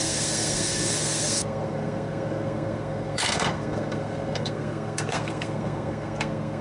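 A cooking pot set down onto an electric stove's coil burner with a single clunk, followed by a few light clicks. It comes after a short steady hiss, with a low steady hum underneath throughout.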